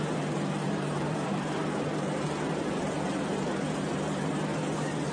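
Passenger train coaches running past close at speed: a loud, steady rushing noise with a steady low hum underneath.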